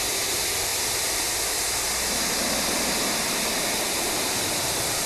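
Steady rushing noise, an even hiss without any distinct tones or beats.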